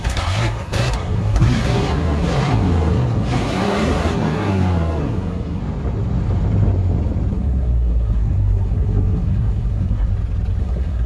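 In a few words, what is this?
truck engine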